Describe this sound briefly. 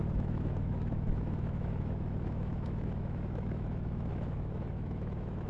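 A Harley-Davidson Road Glide Ultra's V-twin engine running steadily at cruising speed, a low drone mixed with road and wind noise.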